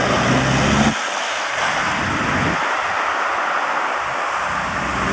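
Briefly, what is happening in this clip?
Road noise of a Mercedes Vito emergency doctor's car driving along a city street, engine and tyres loud as it pulls away, mixed with street traffic. No siren is heard.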